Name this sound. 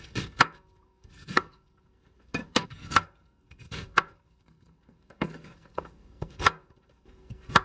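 knife chopping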